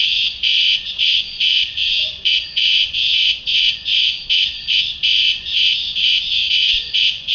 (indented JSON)
{
  "title": "Parque Natural Municipal Montanhas de Teresópolis, Petrópolis - RJ, Brasil - Cicadas",
  "date": "2014-12-22 19:00:00",
  "description": "Cicadas singing in a summer afternoon",
  "latitude": "-22.36",
  "longitude": "-42.96",
  "altitude": "920",
  "timezone": "America/Sao_Paulo"
}